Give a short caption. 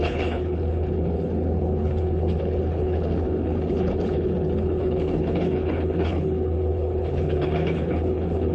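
Takeuchi TL250 compact track loader's diesel engine running steadily under the operator's seat, a continuous low drone with a steady higher hum. A few short rattles or knocks are heard over it as the machine travels on its tracks.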